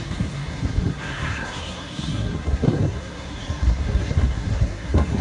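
City street traffic rumbling below, with a vehicle horn sounding once for about a second, a little over a second in.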